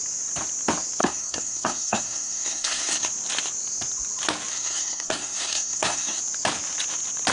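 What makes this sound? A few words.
knife chopping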